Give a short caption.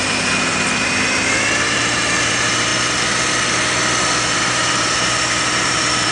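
Lura roller screed's small engine running steadily as the screed is pulled across wet concrete.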